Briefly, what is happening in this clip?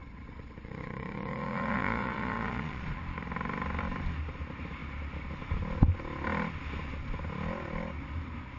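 Dirt bike engine revving up and down in repeated swells while riding a dirt trail, picked up by a camera on the bike.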